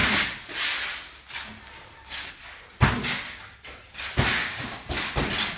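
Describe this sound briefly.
Boxing gloves thudding and slapping irregularly as two boxers spar.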